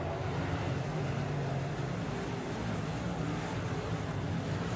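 A pack of dirt semi late model race cars' V8 engines running hard together in a loud, steady drone, their engine notes shifting slightly as the cars pass.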